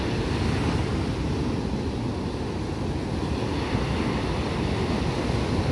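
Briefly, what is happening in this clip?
Ocean surf breaking and washing up a sandy beach, a steady rush of waves with wind on the microphone.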